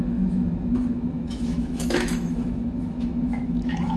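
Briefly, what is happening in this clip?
Metal tools and parts clinking and clattering as they are handled at a workbench, over a steady low hum.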